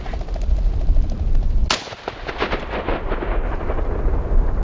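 A single shotgun shot about two seconds in, over wind rumbling on the microphone, followed by a rapid crackle of small clicks.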